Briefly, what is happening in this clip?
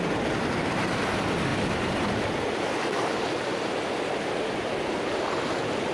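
Dam tailwater rushing and splashing against the rocks of the riprap bank in a steady wash.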